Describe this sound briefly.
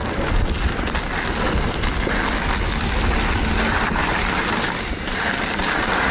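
Wind buffeting the camera microphone over the rolling noise of mountain-bike tyres on rocky dirt singletrack. A few sharp knocks and rattles come from the bike as it runs over rough ground.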